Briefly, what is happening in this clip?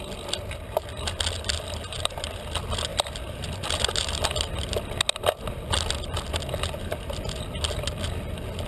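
Felt carbon 29er mountain bike ridden along a dirt trail: a steady rumble of tyres on the ground with small clicks and rattles from the bike, and wind rumbling on the microphone.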